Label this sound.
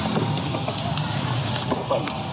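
animal chirp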